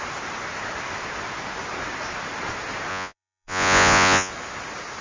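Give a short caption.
Pressure cooker on a gas stove letting off steam through its weight valve.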